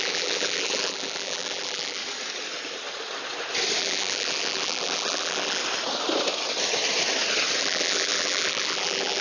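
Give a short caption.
Water splashing and pouring over ribbon fish in an aluminium pot, and a shallow stream trickling over rocks.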